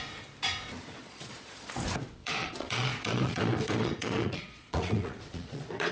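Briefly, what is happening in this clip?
Thin wooden slats clattering and knocking against one another and the wooden frame as they are fitted by hand around a cylindrical form: irregular wooden knocks, a few of them sharper and louder.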